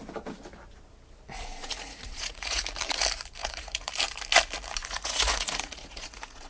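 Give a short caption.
A box of trading cards and its foil pack being opened by hand: crinkling and tearing of wrapping, with scattered clicks and taps of cardboard.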